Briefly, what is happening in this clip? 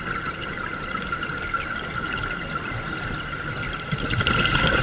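Scuba diver breathing through a regulator underwater.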